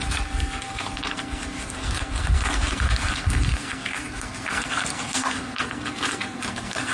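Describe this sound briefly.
A phone case's cardboard and plastic packaging being pried open and handled by hand on a table: irregular clicks, taps and crinkles with a few dull thumps, over a faint steady hum.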